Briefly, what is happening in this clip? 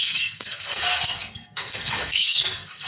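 Playground swing in motion.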